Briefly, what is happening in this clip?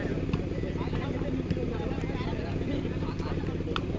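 Indistinct chatter and calls of a seated crowd of spectators over a steady low hum, with a few brief faint knocks.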